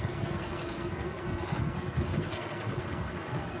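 A hand squeezing and kneading a moist, sticky noodle-and-gram-flour pakora mixture in a bowl, binding it with a little water: soft, irregular squelching, over a steady low hum.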